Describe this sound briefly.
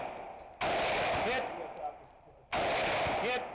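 AR-style semi-automatic rifle fired right beside the microphone, very loud.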